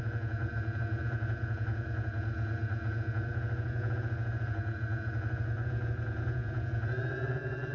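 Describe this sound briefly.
Quadcopter's electric motors and propellers running, heard from the camera on the craft itself.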